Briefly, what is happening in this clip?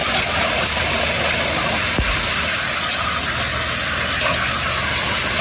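Pressure-washer jet blasting water onto a car's tire and wheel.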